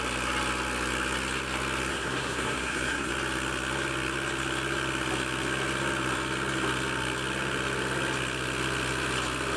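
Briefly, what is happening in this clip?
Fiatagri 80-90 tractor's diesel engine running steadily under load while pulling a subsoiler through the soil.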